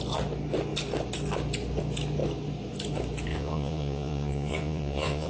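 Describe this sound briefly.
Close-miked eating: irregular bites, wet mouth clicks and chewing.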